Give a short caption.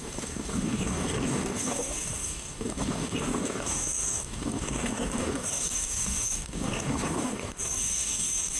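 A scuba diver's regulator breathing underwater: hissing inhalations alternate several times with bubbling, gurgling bursts of exhaled air.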